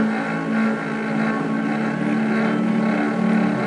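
A steady mechanical hum with one strong low tone and many fainter higher tones above it, running evenly without change.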